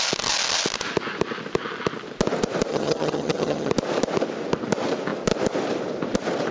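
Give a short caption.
90-shot fireworks fan compound battery firing, a rapid, continuous stream of shots and bursting stars.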